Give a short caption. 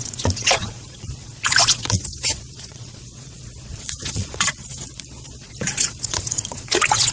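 Canoe paddling on calm water: a paddle dipping and pulling.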